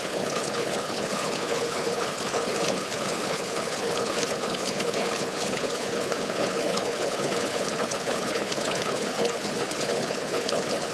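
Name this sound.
rain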